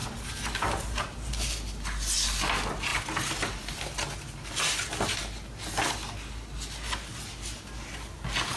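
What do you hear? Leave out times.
Folded sheets of printed paper being handled and slid into one another on a wooden tabletop.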